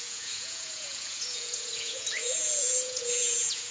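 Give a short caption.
Birds chirping: many quick high chirps.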